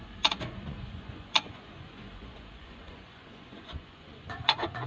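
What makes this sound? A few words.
hand tools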